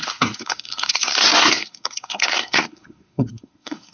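Foil wrapper of a hockey card pack crinkling and tearing as it is ripped open by hand, a dense crackle lasting nearly three seconds and loudest in the middle. A few light ticks follow near the end.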